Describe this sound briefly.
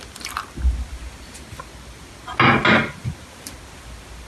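Water poured from a cut-glass bowl into a metal baking tray of aubergines and minced meat, with small splashes and drips.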